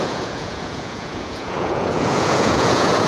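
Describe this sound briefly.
Surf breaking on a sandy beach.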